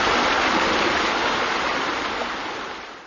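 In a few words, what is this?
water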